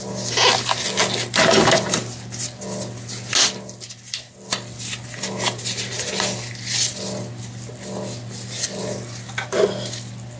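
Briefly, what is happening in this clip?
Plastic cups and paint supplies being handled and moved about on a cluttered table: scattered clicks, knocks and plastic rustles and crinkles.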